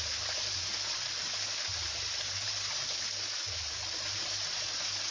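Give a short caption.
Steady rushing of water in a shallow stream, an even hiss with no break, with occasional low bumps underneath.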